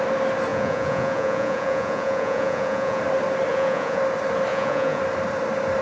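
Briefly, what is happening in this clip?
Steady mechanical drone of an indoor ice rink's machinery, a constant hum over an even rushing noise, with a faint knock now and then.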